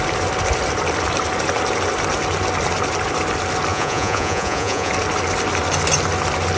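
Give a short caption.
Steady hum with an even hiss in a kitchen while a pot of curry boils, and a few faint clicks.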